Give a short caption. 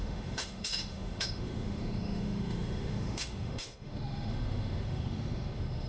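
Irregular sharp metal taps and clicks, about ten of them, as a metal belt buckle is handled and worked on, over a steady rumble of street traffic.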